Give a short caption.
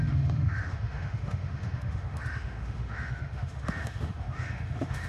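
A horse prancing.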